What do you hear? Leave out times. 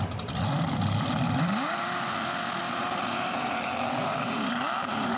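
Mega mud truck's engine revving hard and running flat out down a dirt short course, its pitch climbing and dropping with the throttle.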